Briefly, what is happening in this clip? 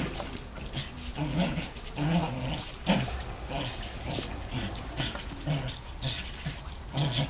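A dog making short, irregular vocal sounds with sharp clicks between them as it goes after the spray from a garden hose.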